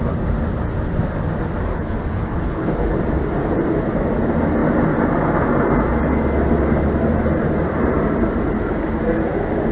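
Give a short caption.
Wind gusting in a snowstorm and buffeting the microphone.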